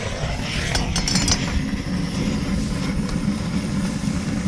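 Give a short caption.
A few clicks.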